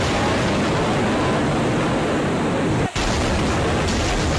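Torrential rain driven by strong wind: a dense, steady rush with gusts buffeting the microphone. It cuts out for an instant a little over two and a half seconds in, then carries on.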